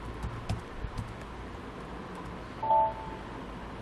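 A few scattered computer keyboard keystroke clicks over a steady background hiss. A brief pitched tone sounds about three seconds in and is the loudest thing.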